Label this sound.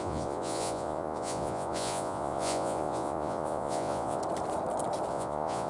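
footsteps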